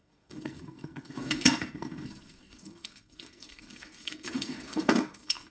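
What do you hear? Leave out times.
Soft scrubbing of a sponge over a stainless-steel stovetop and tiled wall.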